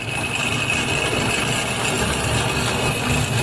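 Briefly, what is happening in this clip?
DCC-fitted Hornby Dublo model locomotive running on three-rail tinplate track: an electric motor whirring, with a fine rapid clicking from the wheels and track.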